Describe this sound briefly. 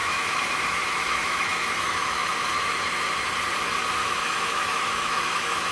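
Countertop blender running steadily, pureeing cooked chickpeas with coconut milk in a glass jar.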